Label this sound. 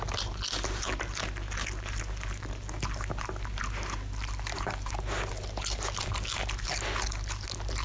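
dog eating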